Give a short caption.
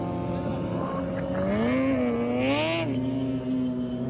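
Motorcycle engines revving, the pitch rising and falling again and again.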